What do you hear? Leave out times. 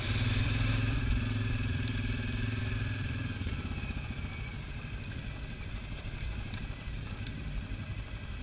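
Single-cylinder ATV engine running steadily as the quad climbs a rough, rocky trail.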